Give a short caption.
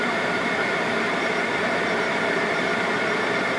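Steady mechanical whirring hum with hiss, unchanging throughout, from a motorized display turntable slowly rotating a figure on its base.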